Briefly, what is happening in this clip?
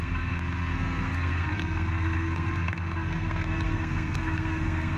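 Open-wheel race car's engine heard on board at racing speed, over a steady rush of wind and road noise.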